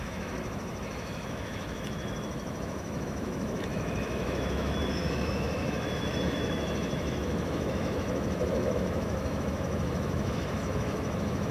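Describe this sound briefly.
Distant train of two diesel locomotives and passenger cars running past across the water.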